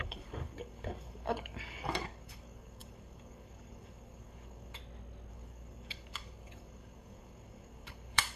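Light clicks and crackles from hands tearing and handling pieces of a foam squishy toy on a hard tiled table, close together for the first two seconds, then scattered single clicks, with one sharp loud click near the end.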